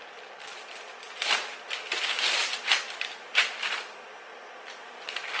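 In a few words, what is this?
plastic bag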